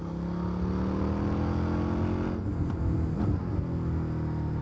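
2023 Indian FTR Sport's 1203 cc V-twin running through its stock exhaust under way, its pitch sinking slightly as the engine rolls off. Around halfway the note briefly breaks up, with two short clicks, then carries on steadily.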